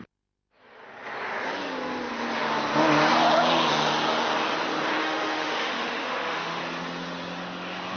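Fiat Cinquecento hillclimb car's engine running hard at high revs as it drives through a corner, fading in after a brief dropout near the start, loudest about three seconds in, then easing off slowly.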